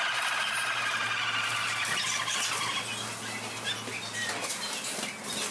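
German Roller canaries singing a rapid rolling trill, which stops about halfway through. Around two seconds in comes a flurry of wingbeats as birds fly about, followed by a few short chirps.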